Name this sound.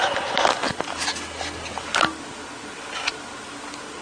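handling noise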